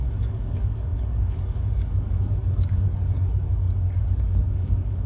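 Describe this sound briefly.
Steady low rumble of a parked truck's idling engine heard inside the cab.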